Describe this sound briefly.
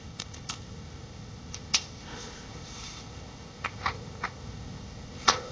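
Scattered metallic clicks and knocks of a 3/8-inch ratchet and extension being fitted to an oil filter housing cap wrench.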